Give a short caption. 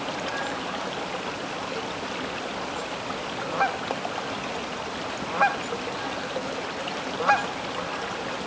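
Canada geese honking.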